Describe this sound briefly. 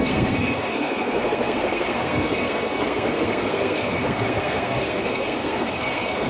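Helicopter turbine engine running: a loud, steady roar with a high whine.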